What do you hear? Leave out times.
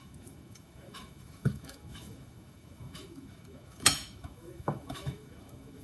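Scattered light taps and clicks of kitchen handling around a plastic blender jar.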